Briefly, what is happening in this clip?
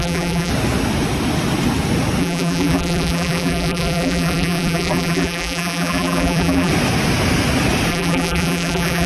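Steady rushing of water tumbling over a rocky cascade and small waterfall in a stream, with two brief dips in the low end.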